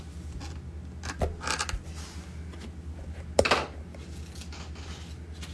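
Small handling noises from a quartz cabochon being lifted out of a plastic gem display box: soft rustles and light clicks, with one sharp click a little under three and a half seconds in.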